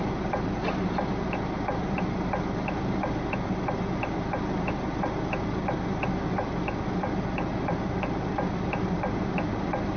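A car's indicator or hazard-light flasher clicking steadily, close to three clicks a second, over a low engine hum inside the vehicle.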